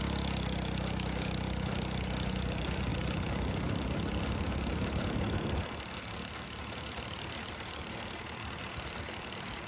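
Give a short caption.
Go-kart's Harbor Freight Predator 212 single-cylinder four-stroke engine running as the kart is driven, heard close from the seat.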